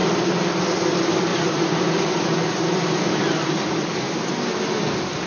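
Bees buzzing: a steady, loud drone of wingbeats from several bees together, wavering slightly in pitch.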